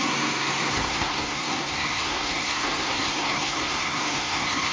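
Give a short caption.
Band sawmill running steadily as its blade saws through a teak log.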